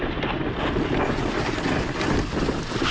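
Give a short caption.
Wind buffeting the microphone, with a constant clatter of knocks and rattles from a DYU A1F folding electric bike ridden over a bumpy gravel road.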